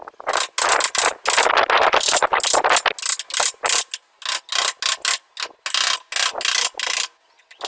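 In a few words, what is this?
hand tools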